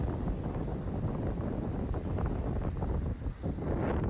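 Wind buffeting a phone's microphone: a loud, rough rushing noise with a deep rumble, cutting in suddenly just after the start.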